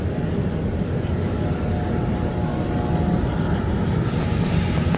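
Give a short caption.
Distant jet airliner engines running at taxi power: a steady low rumble with a faint whine.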